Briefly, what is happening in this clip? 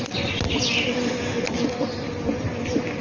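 Jandaíra stingless bees (Melipona subnitida) buzzing in an opened hive box, a steady low hum, with four short sharp clicks spread across it.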